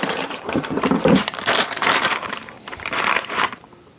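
Clear plastic bag of RC shock parts crinkling as it is handled and opened, loudest about a second in, then thinning out.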